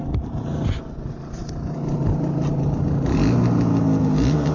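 Yamaha DT 125's single-cylinder two-stroke engine running steadily, then revving up and getting louder about three seconds in.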